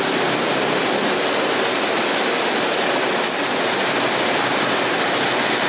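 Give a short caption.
A steady, even hiss throughout.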